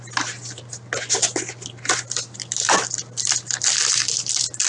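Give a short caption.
Plastic wrapping and card packs being torn open and crinkled while a box of 2017-18 SP Game Used hockey cards is opened.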